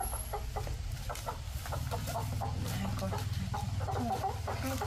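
A chicken clucking over and over in short calls while it is handled and set on a scale pan to be weighed, with a steady low hum underneath.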